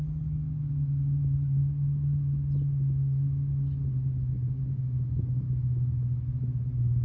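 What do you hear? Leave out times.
Steady low hum of a ventilation fan blowing air out through a building's louvered vent.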